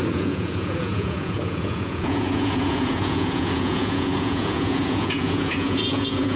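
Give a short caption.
Diesel engine of a Manitou TLB 844S backhoe loader running steadily while the backhoe arm works.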